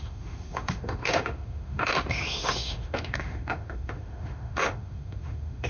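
Plastic clicks and knocks from a toy whack-a-mole game as small mole pegs are fitted into the holes of its plastic board: several scattered clicks, the loudest about one and a half seconds in and again about four and a half seconds in.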